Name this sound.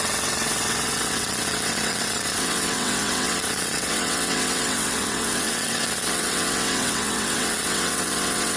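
chainsaw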